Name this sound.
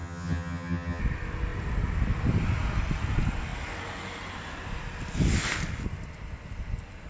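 wind noise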